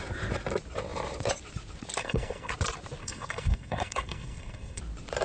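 Small screws being turned out of the Korg SQ-1 sequencer's steel case with a screwdriver, and the case being handled: a dozen or so sharp metallic clicks and taps at irregular intervals.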